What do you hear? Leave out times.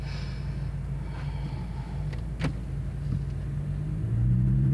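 Car engine idling, heard from inside the cabin.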